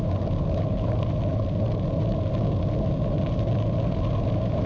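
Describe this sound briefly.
Steady rushing rumble of wind buffeting the microphone, with bicycle tyres rolling underneath, while riding along at speed.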